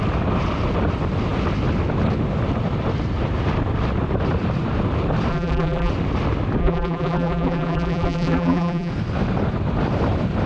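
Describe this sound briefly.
Heavy wind buffeting on the microphone of a motorcycle-mounted camera while riding, with the bike's engine running underneath.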